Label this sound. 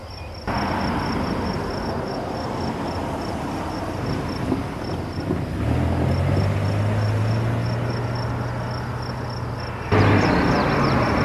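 work train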